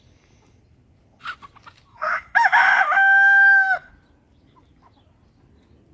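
A rooster crows once, about two seconds in: a loud call that ends in a long held note and then stops. A few short clucks from the flock come just before it.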